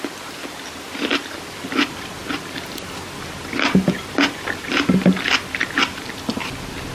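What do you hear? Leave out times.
Wooden chopsticks picking through fries and kimchi with melted cheese on a ceramic plate.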